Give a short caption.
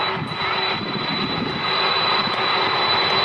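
A Boeing 747-400's four General Electric CF6-80 turbofans running at taxi power.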